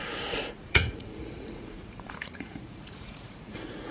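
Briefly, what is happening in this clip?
Close-miked chewing of jjapaghetti noodles.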